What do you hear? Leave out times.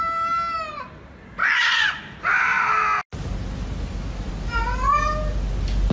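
Two domestic cats yowling at each other in an aggressive standoff.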